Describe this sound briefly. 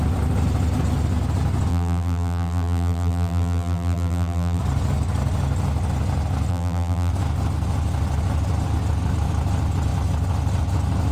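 Drag-race car engine idling loudly and steadily.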